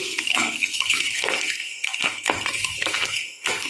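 Thick urad dal batter being beaten and mixed by hand in a bowl: irregular wet squelches and slaps, the loudest near the end.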